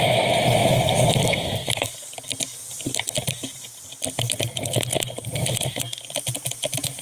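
A motor vehicle passing close, its noise falling away about one and a half seconds in, followed by a run of irregular sharp clicks and rattles.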